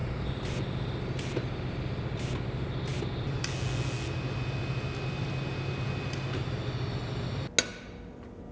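TIG welding arc buzzing steadily while a joint is welded, cutting off with a click about seven and a half seconds in as the arc is stopped.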